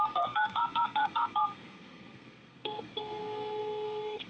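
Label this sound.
telephone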